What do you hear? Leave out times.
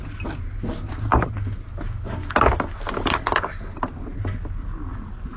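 Rough fieldstones set one on another by hand as a dry-stone wall is stacked: irregular sharp clacks and knocks of stone on stone.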